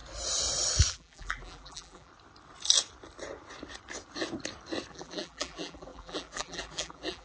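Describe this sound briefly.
Close-miked chewing and crunching of food eaten by hand: paratha with curry and crisp lettuce and cucumber.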